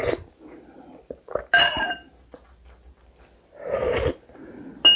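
Spoonfuls of soup slurped from a metal spoon, twice, about four seconds apart. The spoon clinks against the porcelain soup bowl with a short ringing note, sharply and loudest about two seconds in, and again more briefly near the end, with faint chewing sounds in between.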